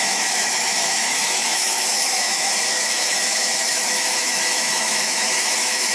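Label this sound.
band saw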